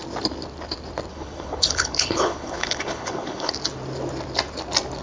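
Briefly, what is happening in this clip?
A person chewing a mouthful of soft spring pancake roll filled with shredded potato: quiet close-up chewing with scattered small clicks and smacks.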